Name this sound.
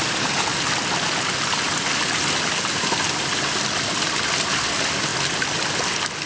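river water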